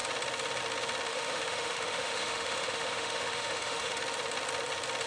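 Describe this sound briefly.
Steady mechanical running noise with hiss and a thin steady whine, unchanging in level, with a faint even ticking underneath.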